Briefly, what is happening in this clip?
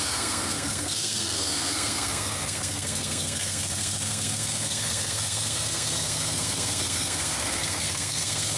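1980 Harley-Davidson FXEF Shovelhead's V-twin engine idling while the bike stands still.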